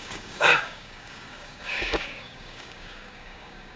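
Two short, breathy bursts of breath from a person, like snorts: a loud one just under a second in and a weaker one about two seconds in, over a low steady outdoor background.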